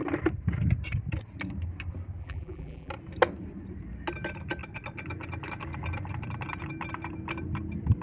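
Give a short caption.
Steel spanner clinking and scraping on the nut of a sewing machine's hand crank as the nut is worked loose, in a run of metal clicks, rattles and ringing.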